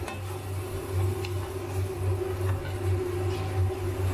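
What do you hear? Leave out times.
Onions and capsicum sizzling in sauce in a wok as they are stirred with a spatula, over a steady low hum.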